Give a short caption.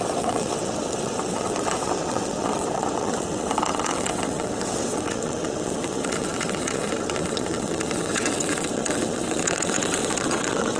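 HO-scale brass model steam locomotive and tender running on track: a steady mechanical running noise with scattered small clicks and rattles.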